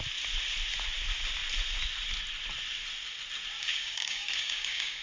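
Quick footsteps on concrete and gear and rifle rattling as a player hurries while carrying an airsoft rifle, over a steady hiss and low buffeting on the body-worn camera's microphone. A brief clatter comes about four seconds in.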